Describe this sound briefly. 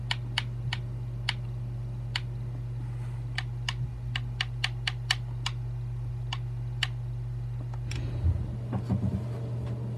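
Light, sharp clicks at an uneven pace, about twenty of them, like typing on a keyboard, over a steady low hum.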